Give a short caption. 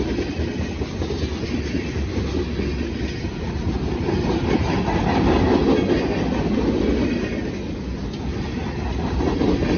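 Freight cars of a CSX mixed freight train rolling past close by: a loud, steady rolling rumble with wheel clicks and rattling from hoppers, boxcars and tank cars. The sound swells and eases a little as the cars go by.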